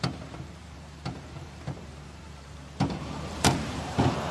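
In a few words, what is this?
springboard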